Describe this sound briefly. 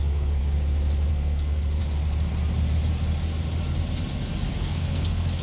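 Scania N94UB bus's nine-litre five-cylinder diesel heard from inside the saloon on the move, a steady low engine note with frequent light rattles.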